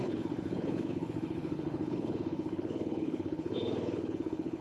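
Motorcycle engine running steadily with a rapid, even pulse.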